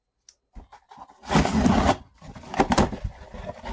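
Cardboard shipping box being opened: the packing tape cut with a box cutter and the flaps pulled apart, with scraping, crackling cardboard and tape noise, loudest about one and a half seconds in.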